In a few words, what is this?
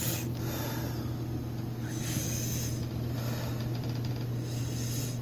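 breathing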